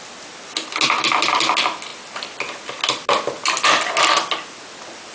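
Two bursts of rapid clicking and light clatter from small hard objects, each about a second long, the second louder.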